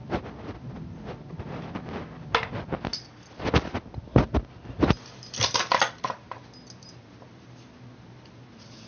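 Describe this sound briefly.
A dog's metal collar tags jingling and clicking, with knocks as the dog noses a carved wooden dog figure and tips it over.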